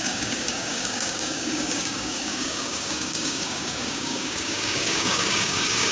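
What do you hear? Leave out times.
TOMIX N-gauge model trains, a Meitetsu 8800 Panorama DX set and a KiHa 8200 set, running on track: a steady whir of motors and wheels.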